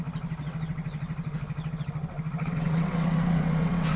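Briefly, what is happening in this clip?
Small motor scooter engine running just after being started, at low speed. Its pitch rises and falls repeatedly with small throttle changes as the scooter is moved off.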